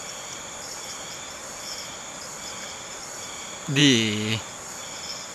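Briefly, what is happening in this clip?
Insects chirring steadily in a high, even drone.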